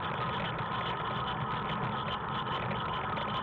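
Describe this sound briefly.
Tricycle rolling along an asphalt street: a loud, steady noise of its wheels and frame that does not let up.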